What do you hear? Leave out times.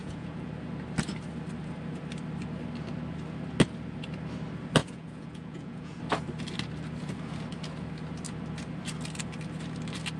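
Small plastic and metal RC kit parts being picked up and set down on a workbench: a few sharp, separate clicks.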